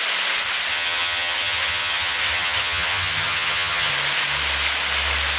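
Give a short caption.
Small waterfall pouring as a thin curtain over a rock ledge and splashing into a shallow pool: a steady hiss of falling water.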